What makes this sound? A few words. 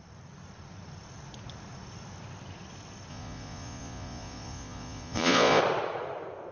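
revolver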